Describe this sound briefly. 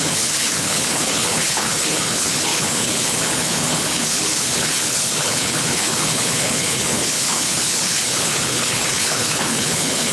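Chip-N-Saw sawmill machine running, its chipping heads and saws cutting a log into a squared cant: a loud, steady, hissing mechanical din that does not let up.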